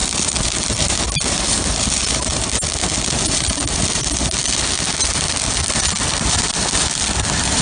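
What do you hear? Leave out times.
Wood campfire crackling densely, a constant stream of sharp pops and ticks over a hiss.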